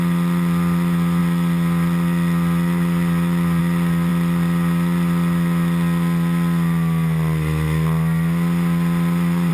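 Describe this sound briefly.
Sig Four Star 60 RC airplane's .90 four-stroke nitro engine running steadily in flight, heard from on board the plane.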